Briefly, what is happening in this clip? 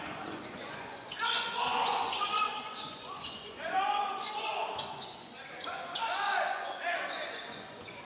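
A basketball being dribbled and bounced on a hardwood gym floor, with players and coaches shouting. The sound echoes in a large hall.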